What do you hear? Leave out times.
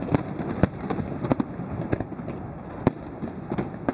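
Aerial fireworks display: a steady run of shell bursts with sharp bangs and crackle.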